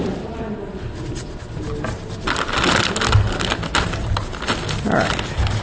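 Fingertips rubbing microglaze through a stencil onto cardstock: dry rustling scuffs, faint at first and busier from about two and a half seconds in, with a few light clicks.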